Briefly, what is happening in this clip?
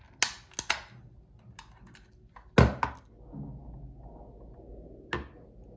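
Glass spice jars and plastic bags being handled on a wooden table: a run of light clicks and taps, a short burst of plastic rustling, and a few dull thunks as a glass jar is set down on the wood.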